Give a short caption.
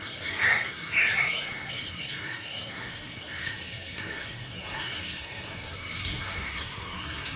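Morning birdsong: many birds calling and chirping at once, with fast runs of repeated high notes and louder harsher calls scattered through, over a faint steady background hiss.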